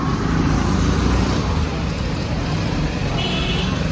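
Hero Splendor motorcycle's single-cylinder engine idling steadily.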